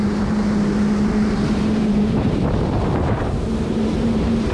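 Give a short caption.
Jet ski engine running at speed with a steady drone, over the rush of water spray and wind buffeting the microphone.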